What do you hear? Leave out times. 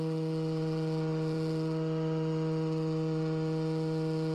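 Electric motor and propeller of an RC trainer plane, heard close up from an onboard camera.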